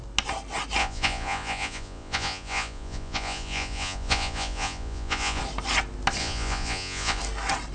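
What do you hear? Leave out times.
Pen scratching across paper in quick strokes as numbers are drawn, with occasional sharp clicks, over a steady low hum.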